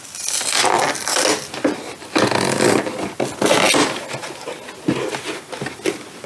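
Packaging of a Pokémon TCG Shiny Boltund V collection box being torn open: a run of tearing and rustling bursts, the loudest about four seconds in, then softer handling ticks.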